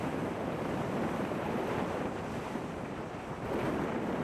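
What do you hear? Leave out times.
Ocean surf breaking and washing up a sand beach, swelling and easing in long surges, with wind buffeting the microphone.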